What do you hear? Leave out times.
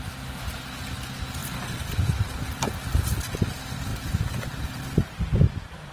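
Vehicle engine running steadily at a low hum, under irregular low thumps.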